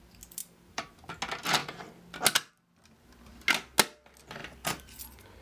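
A key on a key ring jangling and clicking in the reset lock of a Fire-Lite BG-12L pull station as it is turned to reset the station, with several short rattles and clicks and a brief silent gap about halfway.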